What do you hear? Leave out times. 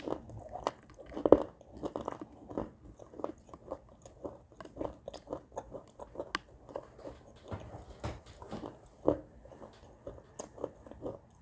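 Crunching and chewing of dry, crumbly edible clay chunks bitten off by mouth.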